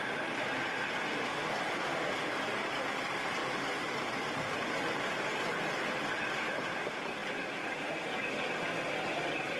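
Steady diesel engine sound from sound-fitted model diesel locomotives running on a model railway layout, played through their small onboard speakers.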